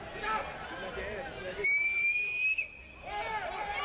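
Ringside crowd voices and shouts, broken about halfway through by one loud, shrill whistle held for about a second, its pitch rising slightly.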